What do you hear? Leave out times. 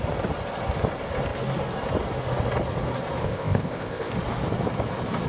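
Scarab 14 compost windrow turner running steadily, its diesel engine humming under load while the machine works through the pile. Scattered knocks and clatters come through.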